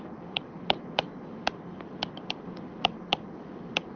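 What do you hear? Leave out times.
Stylus tapping and clicking on a tablet screen during handwriting.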